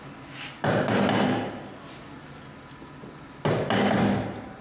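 Wood chisel being struck into timber while chopping out a lock mortice: two bursts of about three quick blows each, roughly three seconds apart.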